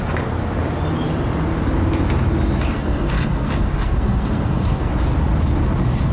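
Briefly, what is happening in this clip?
Threaded bicycle headset cup being turned by hand down the steerer threads.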